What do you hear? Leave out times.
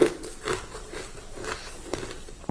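A person chewing a crunchy, crumbly food close to the microphone.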